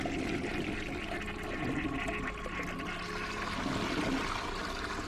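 Toilet flushing in a tiled restroom: a loud, steady rush of water that starts and stops abruptly.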